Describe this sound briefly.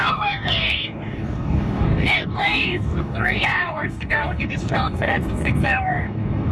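Steady engine and road drone inside a moving truck's cab, with a person's voice over it throughout.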